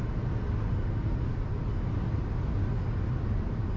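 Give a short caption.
Kia Sonet's 1.5-litre four-cylinder turbodiesel running hard at high expressway speed.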